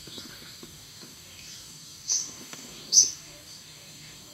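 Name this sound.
bird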